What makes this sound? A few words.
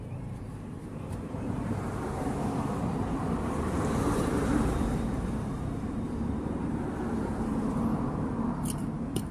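vehicle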